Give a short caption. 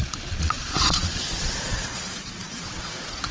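Wind buffeting the microphone in a steady low rumble.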